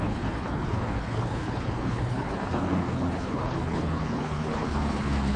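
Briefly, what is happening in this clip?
City street traffic: motor vehicles running close by at a steady level.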